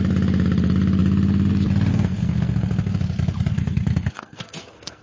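ATV engine running steadily close by, then stopping suddenly about four seconds in.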